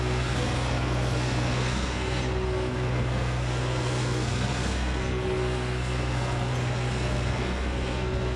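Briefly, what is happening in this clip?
Shotcrete spraying rig running.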